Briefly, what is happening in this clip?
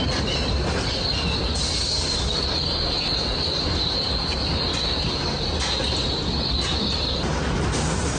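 Roller-coaster car rolling on its steel track through dark-ride tunnels, heard from on board: a steady rumble of wheels on rails.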